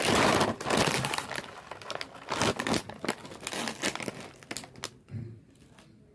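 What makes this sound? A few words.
snack bag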